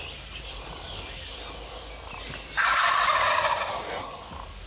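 Wild turkey gobbler gobbling once at close range: a single loud rattling gobble about halfway through, lasting a little over a second.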